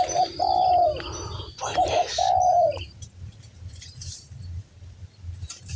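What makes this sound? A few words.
dove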